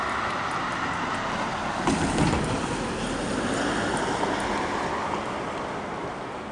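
A vehicle passing by, its rumble swelling to a peak near the middle and fading away, with wind buffeting the microphone.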